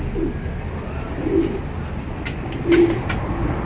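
A pigeon cooing: three low, soft coos about a second and a half apart, over a steady low rumble, with a few sharp clicks in the second half.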